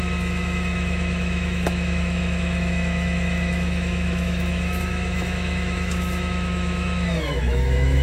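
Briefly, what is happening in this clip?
Dodge Ram 5500 wrecker's engine running at a steady, raised speed.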